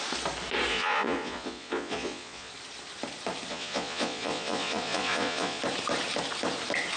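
A utensil knocking and clicking against a stainless steel mixing bowl as eggs are beaten into flour for crepe batter: a few loud knocks about half a second in, then steady clicking about four times a second through the second half.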